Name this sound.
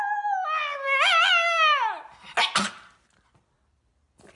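dog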